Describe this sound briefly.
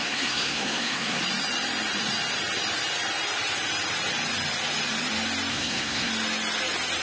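Corded electric drill with a mixing paddle running steadily, churning a thick green soap mixture in a plastic bucket.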